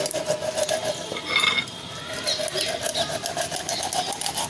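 Knife cutting and scraping through the skin of a large fish on a concrete floor: many small quick clicks and scrapes. A steady, slightly wavering tone runs under it and stops near the end, and a few brief high chirps come in about one and a half seconds in and again later.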